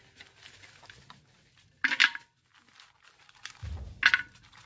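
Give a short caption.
Woven bamboo basket trap being handled.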